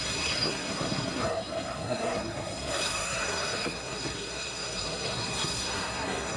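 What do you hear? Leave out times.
CSX mixed freight train's cars rolling past close by, their steel wheels squealing steadily against the rails as the train takes a curve, over the heavy rumble of the trucks.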